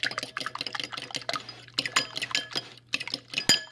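A metal fork beating raw eggs in a bowl: rapid clicking of the tines against the bowl with liquid sloshing. One louder ringing clink comes near the end.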